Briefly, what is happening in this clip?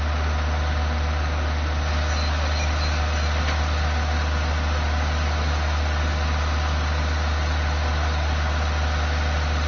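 CASE excavator's diesel engine running at a steady, unchanging pitch, a deep constant drone.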